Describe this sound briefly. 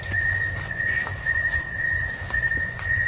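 Night insect chorus: a steady, pulsing mid-pitched trill with a fainter, higher steady buzz above it, over low rustling and knocks of movement.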